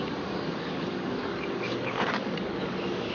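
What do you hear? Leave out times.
An engine running steadily: a low, even hum over a noisy rumble.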